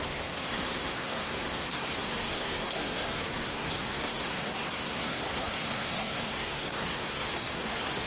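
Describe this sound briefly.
Mechanical wristwatch movement ticking faintly and fast.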